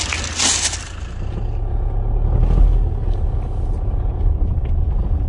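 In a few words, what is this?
car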